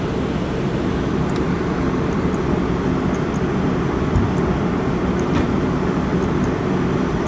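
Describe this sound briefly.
Fire apparatus engines running steadily at a crash scene: a constant low drone with no change in pitch.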